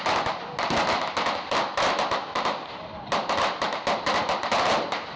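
Firecrackers going off in rapid, loud runs of sharp cracks, with a short break about two and a half seconds in and stopping just before the end.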